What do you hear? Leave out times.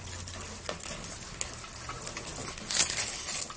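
Wire grid panels of a guinea pig cage being handled and fitted together: a few sharp clicks and light metallic rattles.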